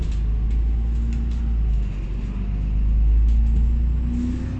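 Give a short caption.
Alexander Dennis Enviro500 MMC double-decker bus engine and drivetrain heard from inside the lower deck while the bus drives.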